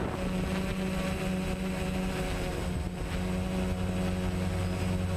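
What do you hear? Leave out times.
DJI Phantom quadcopter's electric motors and propellers whining loudly, heard from on board.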